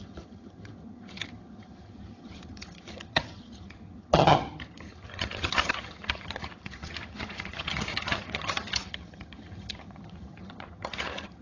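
Plastic sheet crinkling and rustling as pastry dough is handled on a counter, with scattered light clicks and one sharp thump about four seconds in.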